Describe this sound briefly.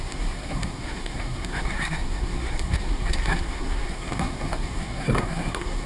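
Sea water lapping against a plastic sit-on-top kayak hull.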